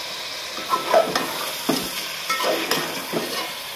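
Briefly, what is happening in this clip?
Meat frying in a metal cooking pot for bhuna gosht, stirred and scraped with a long spoon.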